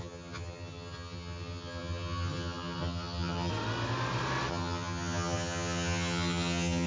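A motor vehicle approaching, its engine rumble growing steadily louder.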